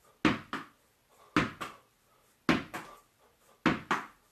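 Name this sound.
tennis ball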